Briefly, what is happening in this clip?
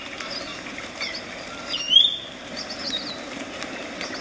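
A small paintbrush stroking and dabbing acrylic paint onto a stretched canvas: short scratchy brush strokes with small squeaks and taps at irregular intervals.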